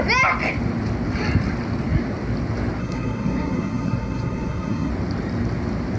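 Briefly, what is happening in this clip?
A child's short shouts and whoops.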